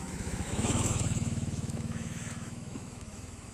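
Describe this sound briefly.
Motorcycle engines.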